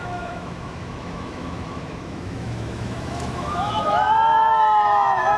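SUVs of a motorcade pulling out of a parking garage with a low engine rumble. From about three and a half seconds in, several loud overlapping rising-and-falling tones rise over it and become the loudest sound.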